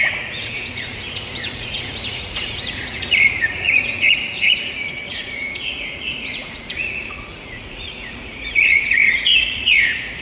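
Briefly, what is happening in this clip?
Small songbirds chirping and singing in a steady stream of quick, high notes.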